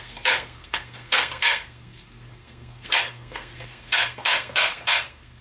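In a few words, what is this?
pipe threading machine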